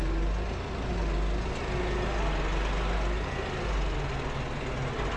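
Arbos tractor's diesel engine running, heard from inside the cab: a steady low drone whose pitch wavers slightly.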